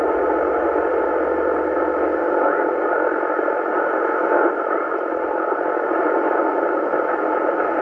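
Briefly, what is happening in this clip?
FM radio receiver audio: a steady band-limited hiss of static coming through while the 27 MHz (11-metre) German duplex repeater's output is being received on 27.405 MHz with no one talking.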